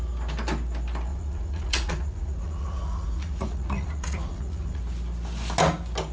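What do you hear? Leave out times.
Wooden door being handled and opened: scattered small clicks and knocks.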